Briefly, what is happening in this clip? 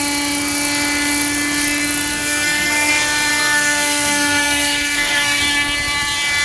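Hirobo Shuttle radio-controlled helicopter's small glow engine and rotor running at a steady high whine as it flies on floats low over the water.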